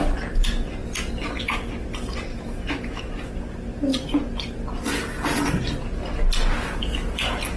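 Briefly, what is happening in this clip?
Boiled crawfish being eaten by hand: scattered soft cracks and clicks of shells being broken and peeled.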